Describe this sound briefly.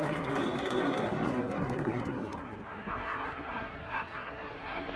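Formation of BAE Hawk T1 jets flying past, the loud roar of their Adour turbofan engines.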